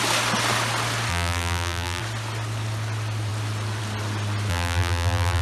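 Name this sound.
ocean waves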